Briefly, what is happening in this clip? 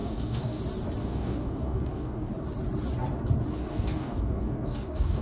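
Scissors cutting through a brown paper pattern: a steady paper rustle with a few faint clicks of the blades.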